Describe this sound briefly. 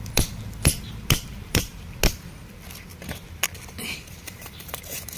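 Steel chisel tapping and scraping against rock and loose gravel.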